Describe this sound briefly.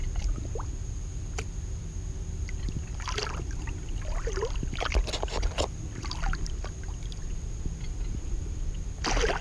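Water splashing and sloshing beside a kayak as a hooked fish thrashes at the surface, in several short bursts, over a steady low rumble on the camera microphone.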